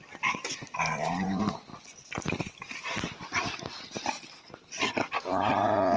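Dogs play-fighting, with short growls about a second in and a longer, louder growl near the end, and scuffling clicks in between.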